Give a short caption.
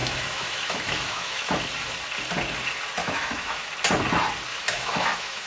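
Chunks of beef sizzling as they brown in hot oil in a frying pan, with metal tongs clinking and scraping against the pan now and then as the pieces are turned.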